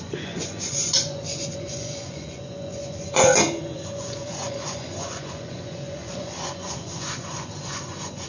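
Roasted cumin seeds being crushed by rubbing them between the palms over a plastic container, a soft rustle. There is a sharp click about half a second in and a louder clattering knock about three seconds in.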